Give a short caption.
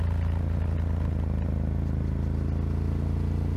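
Ducati Scrambler 1100's air-cooled L-twin running through a Termignoni exhaust while riding, heard from on the bike. The engine note steps up and down in pitch several times as the throttle and revs change.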